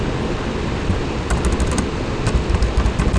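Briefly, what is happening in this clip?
Computer keyboard being typed on: a few single keystrokes.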